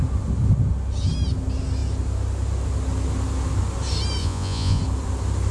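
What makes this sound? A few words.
bird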